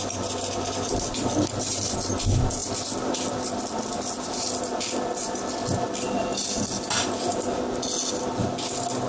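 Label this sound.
coins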